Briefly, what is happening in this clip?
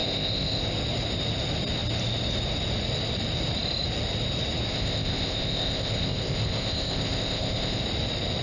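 Steady chorus of crickets and other insects: one continuous high trill with a fainter, higher tone above it, over a faint low rumble.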